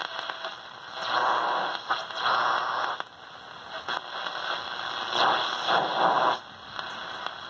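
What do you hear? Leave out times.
Zenith Trans-Oceanic G500 tube radio being tuned between stations.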